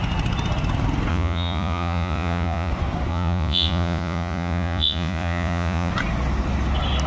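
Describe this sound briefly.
Motorcycles riding past in a rally, their engines a steady low rumble.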